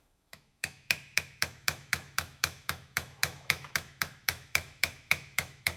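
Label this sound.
tapping tool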